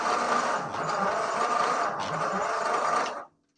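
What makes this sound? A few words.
starter motor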